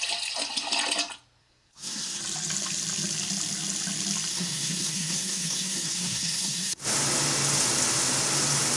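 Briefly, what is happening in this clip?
Short recordings of running water in a bathroom, cut one after another.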